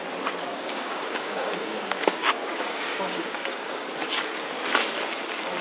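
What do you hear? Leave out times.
Outdoor forest ambience: a steady high-pitched insect drone.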